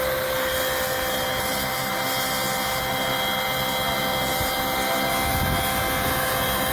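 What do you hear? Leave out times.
Radio-controlled scale model Sikorsky S-76 helicopter in low hover and slow flight: a steady high-pitched whine from its drive and rotors over the rush of the blades.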